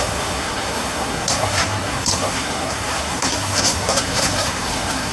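A slotted spatula tapping and scraping against a wok as food is stir-fried, in a handful of irregular clicks over a steady low hum.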